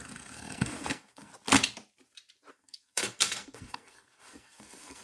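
Packing tape on a cardboard box being slit with a small blade: a steady scratchy scrape for about a second. Then the cardboard flaps are pulled open, with two loud crackling rips about a second and a half apart and a softer rustle after.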